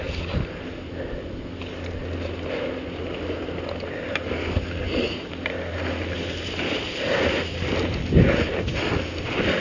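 Low rumble of wind and handling on a helmet-mounted action camera, with scattered crunches and scrapes of a skier's boots and skis moving in snow, busier in the second half.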